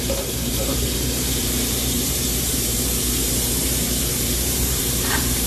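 Sliced red onion sizzling in a little hot oil in a stainless steel pot, as it starts to sauté: a steady hiss that grows a little louder about half a second in.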